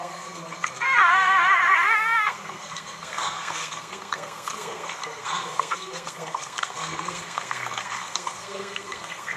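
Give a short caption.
Newborn puppies crying in thin, high, wavering squeals.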